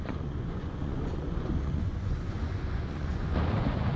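A motorcycle riding along at road speed: steady wind rush over the microphone with engine and road noise underneath, growing louder and brighter about three and a half seconds in.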